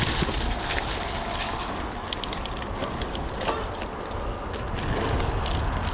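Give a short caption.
Wind rushing over an action camera's microphone and tyres running on a dirt trail while a mountain bike rolls downhill.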